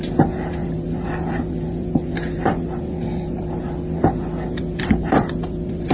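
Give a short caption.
Silicone spatula stirring thick batter in a glass bowl.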